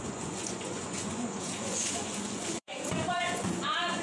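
Indistinct room noise with faint voices. The sound drops out suddenly just under three seconds in, then a voice starts speaking clearly near the end.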